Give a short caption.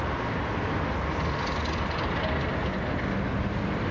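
ALCo 48 class diesel-electric locomotive's engine working at low speed as it moves a train of passenger cars, its note rising and falling.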